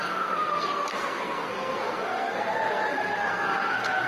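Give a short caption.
Fire truck siren wailing, its overlapping tones rising and falling in pitch and growing louder as the truck approaches.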